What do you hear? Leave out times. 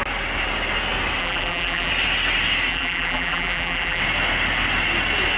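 Engine of the lifting crane running steadily, with a low hum and an even hiss over it.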